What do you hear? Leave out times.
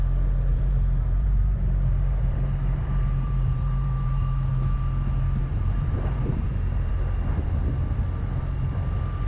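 Heavy tow truck's diesel engine running steadily.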